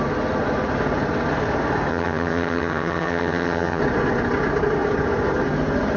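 12V electric winch motor and gear train running steadily under a heavy dead-weight pull, drawing close to 300 amps: a loud, even mechanical drone.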